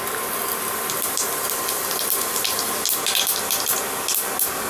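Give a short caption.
Cumin seeds sizzling in hot oil in a pan for a tadka.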